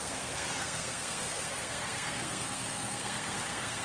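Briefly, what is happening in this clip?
Large sawmill band saw running and cutting wooden planks, a dense, steady machine noise.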